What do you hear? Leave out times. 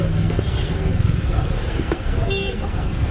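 Busy street-food stall ambience: a steady low rumble under background chatter.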